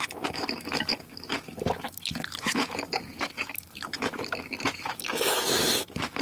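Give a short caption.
Close-miked eating of instant noodles.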